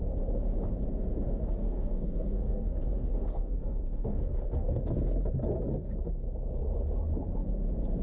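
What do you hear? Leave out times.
Jeep Wrangler driving slowly along a snowy trail: a steady, loud low rumble of engine and tyres, with little high-pitched sound in it.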